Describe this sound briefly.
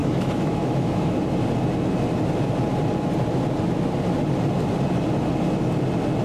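Steady cabin noise inside a Boeing 777-300ER in flight: a low, even rush of airflow and GE90 engine noise, with a faint steady tone above it.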